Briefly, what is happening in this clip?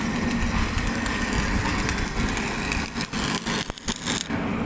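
Steady hum of running plant machinery, with scattered crackles.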